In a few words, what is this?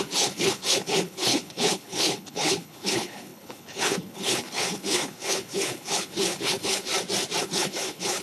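hand saw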